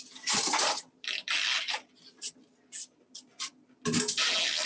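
Things being cleared off a tabletop: three rustles with a few light taps and clicks between them as items are picked up and set down.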